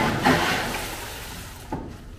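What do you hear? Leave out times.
Loud rough scraping and crumbling as old foam and coating decor is broken out of a terrarium's back wall. It comes in two long stretches.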